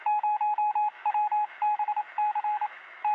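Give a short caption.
Morse code: a single steady beep tone keyed in short and long elements, grouped like letters with short gaps between, over a band of radio-style hiss.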